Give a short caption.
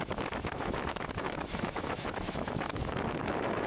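Thunderstorm rain and gusting wind buffeting the microphone.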